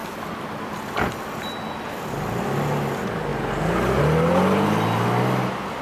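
A car engine accelerating past on the street, its note rising and dipping as it goes, loudest about four seconds in. A single sharp click about a second in.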